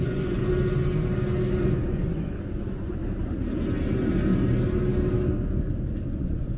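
An engine running steadily, with two hissing bursts of about two seconds each, one at the start and one from about three and a half seconds in.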